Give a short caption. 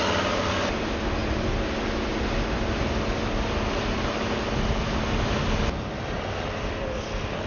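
Diesel engines of armored tracked bulldozers running as they push sand.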